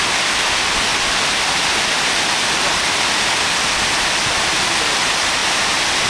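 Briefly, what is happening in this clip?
Tall waterfall cascading down stepped rock faces: a steady, even rush of falling water.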